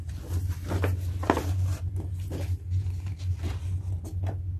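Folded paper poster being unfolded and handled: a run of irregular paper rustles, over a steady low hum.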